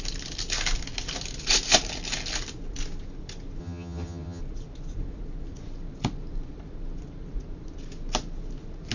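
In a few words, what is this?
card pack wrapper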